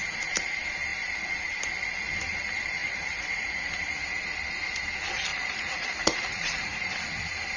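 Crepe batter frying in hot oil in a non-stick pan: a steady sizzling hiss with scattered small pops and clicks, the sharpest about five and a half seconds in.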